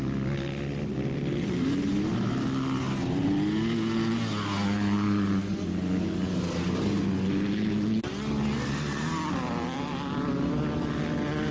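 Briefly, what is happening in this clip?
Several motocross bikes racing on a dirt track, their engines revving up and down through gear changes, overlapping one another.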